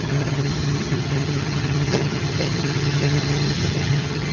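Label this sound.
rumble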